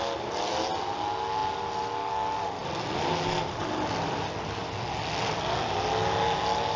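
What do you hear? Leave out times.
Several demolition derby car engines revving over and over, their pitch rising and falling, with more than one engine going at once.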